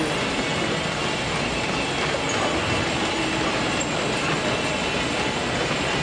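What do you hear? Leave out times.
Steady gym background noise: the continuous whir and rumble of cardio machines in use, filling the room without a break.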